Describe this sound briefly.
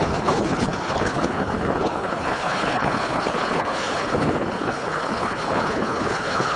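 Onboard sound of a go-kart driving on a track: the kart's motor running with wind rushing over the camera microphone, a steady loud noise.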